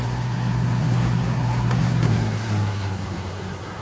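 A lobster boat's engine runs steadily at the helm. About two seconds in, the throttle lever clicks as it is pulled back, and the engine note drops and quietens.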